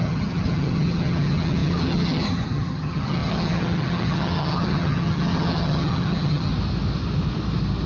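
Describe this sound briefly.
Steady road and engine rumble of a moving car heard from inside the cabin, with the rushing noise of vehicles passing several times.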